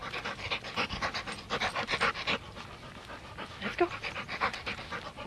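A young Rottweiler panting quickly and rhythmically, open-mouthed, as it trots along on a leash.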